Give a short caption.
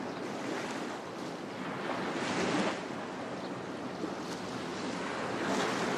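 Waves washing onto a coral reef shore.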